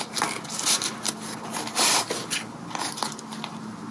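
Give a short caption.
Soft rustling and scraping of a cotton dust cover being unfolded and slid off a small coated-canvas coin purse, with a few light clicks and taps from the handling.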